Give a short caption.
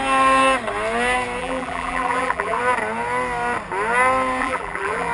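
Two-stroke engine of an Arctic Cat M8 snowmobile working in deep powder, its pitch dropping and climbing again several times as the throttle is worked.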